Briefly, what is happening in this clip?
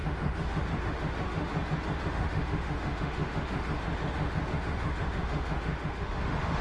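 Fishing boat's engine idling, a steady low drone with an even pulsing beat.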